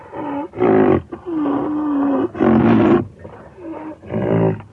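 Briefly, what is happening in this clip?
Rhinoceros vocalising: short, loud, harsh grunts alternating with longer growling calls of wavering pitch.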